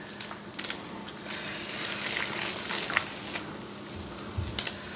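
Minced garlic being added from a porcelain bowl into a stainless-steel basin of wet red-pepper kimchi seasoning and worked through it. This makes a wet, crackly mixing sound, louder in the middle, with a few light clicks, over a faint steady hum.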